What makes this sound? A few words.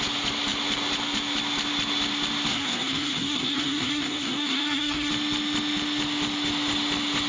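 LEGO vacuum engine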